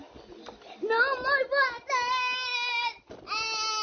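A young child's high voice letting out three long, wordless calls with short breaks between them, starting about a second in: the first wavers up and down in pitch, the next two are held steady.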